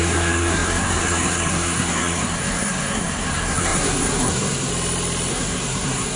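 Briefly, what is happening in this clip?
Diesel engine of a 1994 Atlas Copco XAS65 towable air compressor running at a steady speed.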